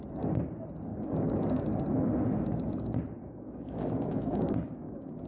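Fireworks aerial shells bursting: four sharp bangs at uneven intervals over about five seconds, with a steady low background noise between them.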